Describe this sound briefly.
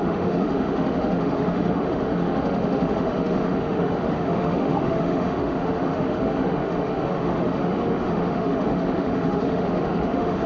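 Heavy military truck's diesel engine running steadily while driving, heard from inside the cab with road and cab rattle noise. The engine hum holds an even pitch.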